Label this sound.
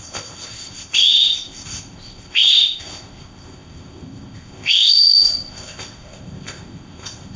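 canary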